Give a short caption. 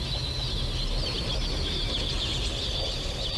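A dense chorus of many birds chirping and chattering at once, unbroken throughout, over a steady low rumble.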